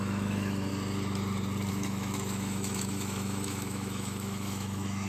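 Walk-behind gas lawn mower engine running steadily at an even speed, cutting off suddenly near the end.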